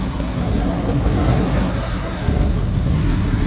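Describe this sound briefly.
ATV engine running unevenly over the muddy trail.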